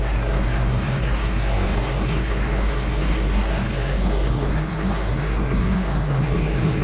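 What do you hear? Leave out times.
Large John Deere tractor's diesel engine running steadily under load as it pulls a reversible plough through the soil.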